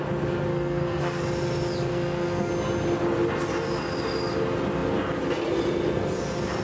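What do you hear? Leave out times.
Hydraulic power unit of a 1000-ton Kawasaki hydraulic stamping press running with a steady hum.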